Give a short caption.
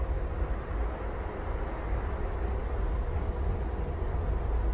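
Interior of a Calgary light-rail car in motion: a steady low rumble of wheels and running gear.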